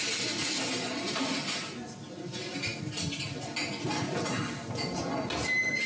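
Dishes, pots and utensils clattering and knocking on a kitchen counter as things are moved and cleared, with a brief high squeak about five seconds in.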